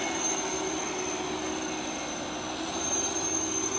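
Heavy diesel truck engines running on the road, a steady dense mechanical noise with a thin, steady high-pitched tone over it.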